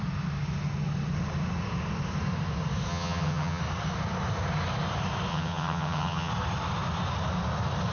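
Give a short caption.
Boeing 737's twin CFM56 turbofan engines running close by on the runway, a steady low rumble under a turbine whine.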